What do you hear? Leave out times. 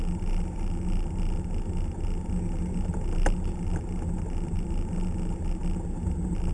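Single-engine light aircraft's piston engine and propeller running at low, idle-range power, heard inside the cabin as a steady low rumble with an even hum.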